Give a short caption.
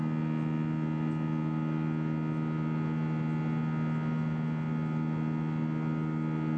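Steady cabin drone of an Airbus A319's CFM56 turbofan engines during the climb after takeoff, heard from a window seat beside the engine. It is a loud, even hum of several held tones over a broad rush of air, unchanging throughout.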